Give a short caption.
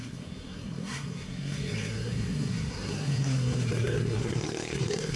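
Small youth dirt bike engine running and growing louder as it approaches, its pitch climbing and dropping back a few times as the rider works the throttle and gears.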